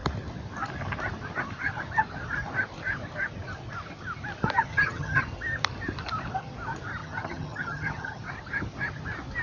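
A flock of white domestic ducks quacking, many short calls overlapping almost without pause after a brief lull at the start.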